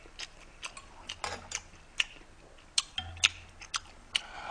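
A metal spoon clicking and clinking against a pot of seafood doenjang stew as broth is scooped up: about a dozen light, irregular taps.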